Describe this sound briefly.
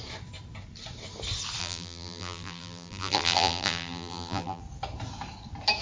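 Handling sounds from a hand pressing taut screen-printing mesh on a screen stretcher: scattered light knocks and rustles.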